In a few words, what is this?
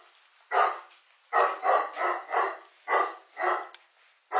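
dog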